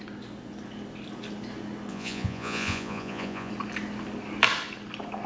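Close-up eating sounds of a man eating spicy Shin Black instant ramen noodles: soft chewing and wet mouth sounds, with two short hissy sounds about two and a half and nearly four and a half seconds in, and a couple of faint low knocks.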